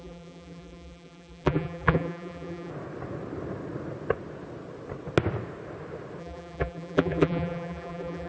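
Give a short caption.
Aerial fireworks shells bursting in the sky.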